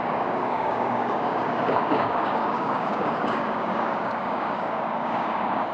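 A train running past on the rails: a steady noise of wheels and running gear with a faint hum underneath.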